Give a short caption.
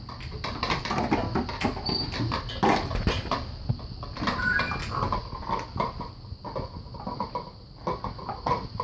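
A Labrador puppy playing among toys hung in a PVC-pipe play cube: scattered knocks, taps and rattles as it bumps and tugs at them.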